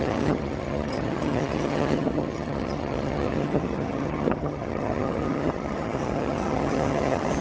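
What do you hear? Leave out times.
Passenger train running over track. Rhythmic clacks of wheels over rail joints come first.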